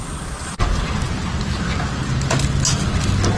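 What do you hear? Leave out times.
Metal barbecue tongs clicking and scraping against a charcoal grill's grate and a stainless steel bowl as pieces of grilled goat meat are lifted off, a few sharp clinks scattered through.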